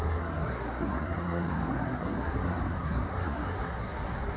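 Steady low rumble of road traffic, with an engine's drone swelling through the middle.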